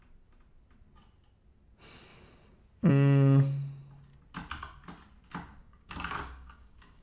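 Typing on a computer keyboard, scattered key clicks, with a short steady hummed "mm" from a man's voice about two and a half seconds in, the loudest sound.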